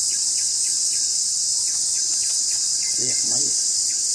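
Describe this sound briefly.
Steady high-pitched drone of insects.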